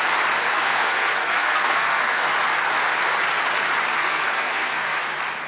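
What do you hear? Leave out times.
A large audience giving a standing ovation.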